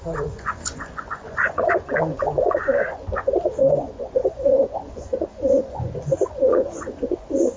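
Feral pigeons cooing over and over in short low coos, with light clicks mixed in.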